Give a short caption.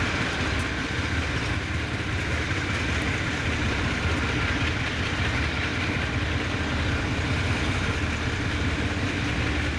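A lashup of diesel-electric freight locomotives running with a steady low rumble as the train approaches.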